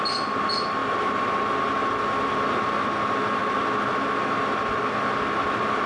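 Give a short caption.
Lodge & Shipley engine lathe running steadily at low speed with a constant whine.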